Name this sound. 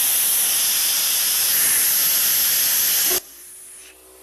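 compressed air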